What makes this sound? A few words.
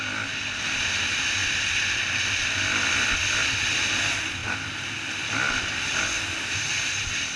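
dirt bike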